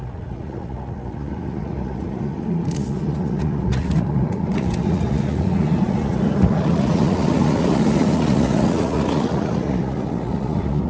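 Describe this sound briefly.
A car's engine running with a steady low hum.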